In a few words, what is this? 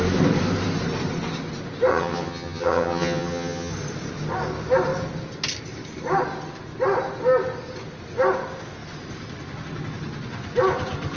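dog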